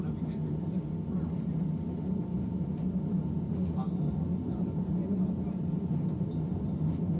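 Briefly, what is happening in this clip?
Alstom Citadis Spirit light-rail train running along the track, heard from inside the car as a steady rumble.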